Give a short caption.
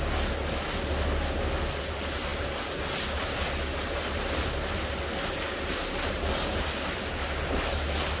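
Boat under way on open sea: wind buffeting the microphone and water rushing along the hull, over a steady engine hum.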